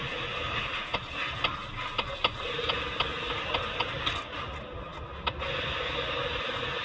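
A series of sharp metallic clicks, about two a second, that stop about two-thirds of the way in, from hand tools and parts being handled at a car's front suspension. Steady background noise runs underneath.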